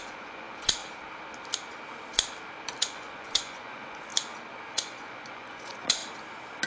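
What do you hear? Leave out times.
Kitchen scissors snipping leftover stir-fried pork and carrots on a plate.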